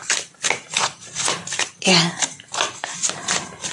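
Tarot cards being handled and shuffled: a run of irregular, quick card clicks and snaps.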